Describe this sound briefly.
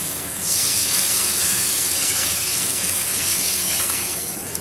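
Two cups of water poured into a hot wok of bubbling sauce, hissing and sizzling as it hits the hot pan.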